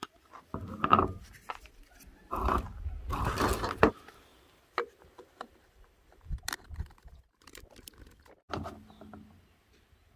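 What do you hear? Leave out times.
Hard plastic scooter parts, a cooling fan and fan shrouds, being handled and fitted: scattered scrapes, clicks and knocks, with several stretches of low rumbling handling noise.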